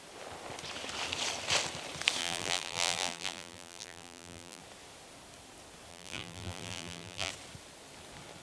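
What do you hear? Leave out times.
Dry twigs and leaves rustling and crackling, with a few sharp snaps, as small wild persimmons are picked from the branches.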